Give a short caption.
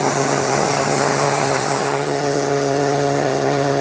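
Güde GHD-225 pressure washer running under load, its 3.2 kW electric motor and brass pump humming steadily while the 0° red-nozzle jet hisses onto a wooden chair.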